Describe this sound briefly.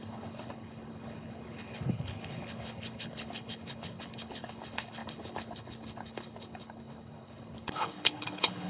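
Light metal clicks, scrapes and jangling of bike tools on a cartridge bottom bracket as it is threaded into the frame's bottom bracket shell and tightened with a bottom bracket tool and an adjustable wrench.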